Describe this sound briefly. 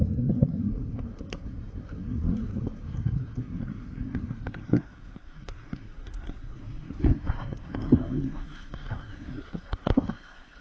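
Underwater sound at a reef.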